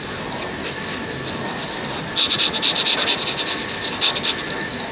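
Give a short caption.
Graphite pencil scratching on paper in quick, short sketching strokes, coming in three spells of rapid scratches.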